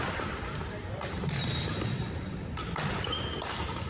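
Badminton rally: sharp pops of rackets striking the shuttlecock several times, with sneakers squeaking briefly on the court floor between strokes.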